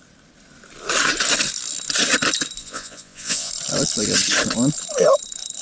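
Spinning fishing reel rattling and clicking as a hooked lake trout is fought through the ice, starting about half a second in, with faint voices near the end.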